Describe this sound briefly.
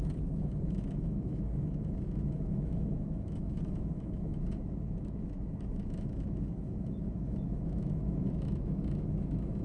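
Steady low rumble of a car driving on the road.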